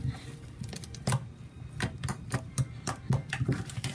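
Fluffy slime being kneaded and squeezed by hand, giving irregular sharp clicks and pops.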